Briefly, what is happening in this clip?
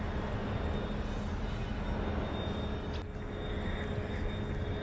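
Steady machinery hum with a few constant tones, under an even wash of wind and water noise aboard a boat. A few faint clicks come through.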